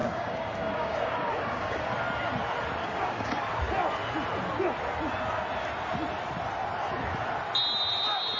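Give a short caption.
Game sound from a college football field: a steady din of many voices and shouts, with a few short knocks.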